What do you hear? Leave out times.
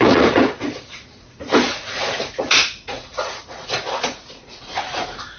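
Cardboard box being handled and opened: irregular scraping and rustling of the box and its packing, with scattered knocks and clinks of hard parts inside.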